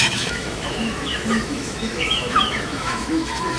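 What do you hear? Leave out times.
A steel cleaver chopping leaves on a wooden cutting board: about six sharp, irregular knocks of the blade against the wood, with small birds chirping faintly behind.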